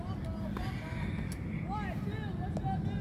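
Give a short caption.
Distant voices of players and spectators calling out at a ballfield, many short rising-and-falling calls, over a steady low rumble.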